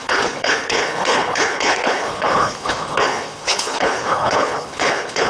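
Chalk on a blackboard as boxes and a character are drawn: sharp taps, irregular at about three a second, as each stroke lands, with scratching between them.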